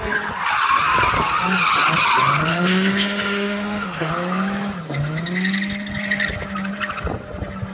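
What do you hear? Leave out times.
A car's engine revving hard and its tyres screeching as it drifts sideways through a hairpin, the tyres spinning hard enough to smoke.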